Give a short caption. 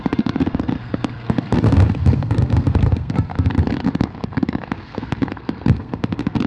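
Fireworks going off in a rapid, continuous string of pops and bangs.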